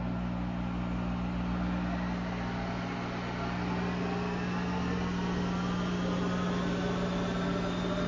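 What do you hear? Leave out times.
Monarch 10EE toolmaker's lathe spindle speeding up under its VFD drive.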